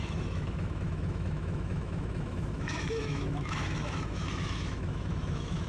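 Safari bus engine running with a steady low rumble as the vehicle drives, with a few short, faint higher sounds about halfway through.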